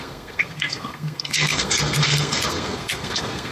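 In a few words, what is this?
LED light strip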